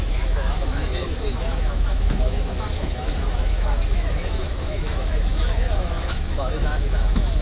南寮漁港, Lüdao Township - In the cabin
In the cabin